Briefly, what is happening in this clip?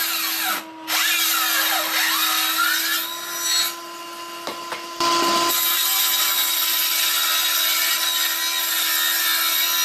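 Hitachi combination woodworking machine (circular saw and jointer) running with a steady hum as boards are fed through.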